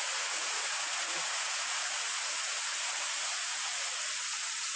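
Heavy rain falling steadily on trees and a wet road.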